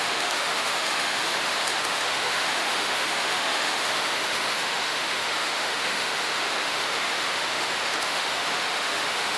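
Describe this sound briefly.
Steady rain falling on puddled pavement: an even hiss of water with a fine patter of individual drops splashing, holding at the same strength throughout.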